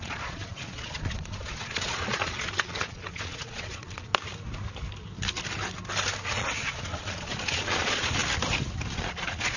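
Footsteps with dry lotus leaves rustling and crackling as someone wades through a muddy, drying lotus pond, in irregular bursts with scattered sharp clicks.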